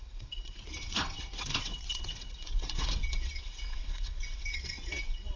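The latch of an aluminium dog box clanks open with one sharp click, followed by metallic jingling, clinking and rattling as beagles scramble out of the box.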